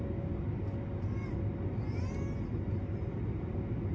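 Steady cabin roar of an Airbus A321neo climbing after takeoff, heard from a seat over the wing: engine and airflow noise from its Pratt & Whitney geared turbofans at climb power. Two short, high gliding whines about one and two seconds in rise over the roar.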